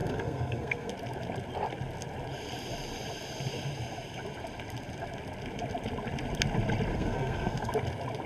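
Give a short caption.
Scuba regulator breathing heard underwater.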